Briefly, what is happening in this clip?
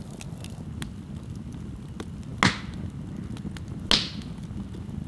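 Wood campfire crackling.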